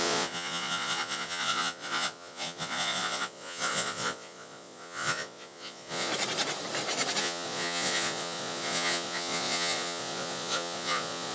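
Hand pruning saw rasping through bamboo in quick back-and-forth strokes, easing off about halfway through before carrying on, over a steady rushing background noise.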